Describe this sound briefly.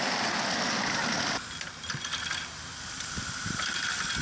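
Maxitrak Alice, a live-steam Quarry Hunslet miniature locomotive, running along the track with riders aboard: steam hissing and wheels clicking over the rails.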